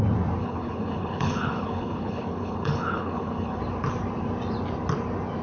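A basketball lands with a thud and a short low ring, then bounces on the concrete court five times, each bounce quieter and coming sooner than the last as the ball settles.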